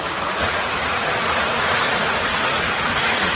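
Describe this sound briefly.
Märklin H0 F 800 model locomotive running with its Alpine Express train: a steady whirr and rumble of the motor and wheels on metal track.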